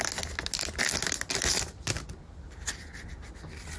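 A trading card pack wrapper being torn open and crinkled by hand, a quick run of sharp crackles that dies away about halfway through, leaving only faint handling noise.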